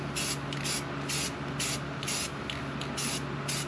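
Aerosol rattle can spraying white enamel paint onto a car wheel rim, hissing in a run of short passes, about two or three a second, over a steady low hum.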